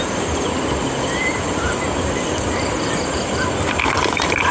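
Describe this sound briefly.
Steady background hiss.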